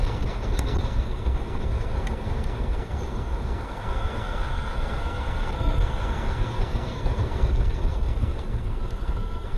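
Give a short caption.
Steady rush of wind buffeting the microphone while riding a Yamaha NMAX 155 scooter at road speed, with its single-cylinder four-stroke engine running under the wind noise.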